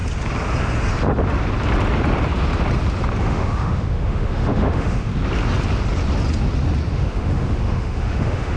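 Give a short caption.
Wind buffeting the microphone of a camera on a mountain bike riding fast downhill, a loud steady rush. Tyres roll over dirt and grass, with a few short knocks as the bike goes over bumps.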